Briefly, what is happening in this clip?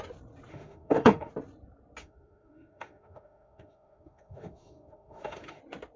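Scattered clicks, taps and knocks as a soundbar and its power cable and plug are handled and shifted on a countertop.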